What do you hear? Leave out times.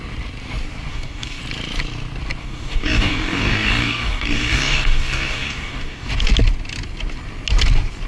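Scrapes, clicks and knocks of a helmet-mounted action camera being handled and fitted.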